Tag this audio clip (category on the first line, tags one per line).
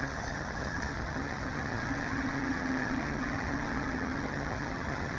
Soundscapes > Nature
alice-holt-forest
raspberry-pi
field-recording
nature
modified-soundscape
soundscape
natural-soundscape